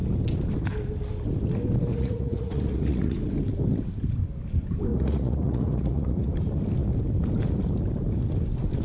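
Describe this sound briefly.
Wind buffeting the microphone, a steady low rumble throughout.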